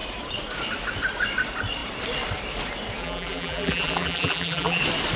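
Steady, high-pitched drone of insects, a single unbroken shrill tone, with weaker scattered chirps beneath it.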